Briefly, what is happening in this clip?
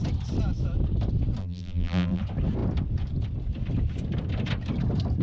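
A cast net being hauled up over the side of a flat-bottom boat and into the hull, with many irregular knocks and clatters from its lead weights and the wet mesh against the boat. Steady wind rumble on the microphone runs under it.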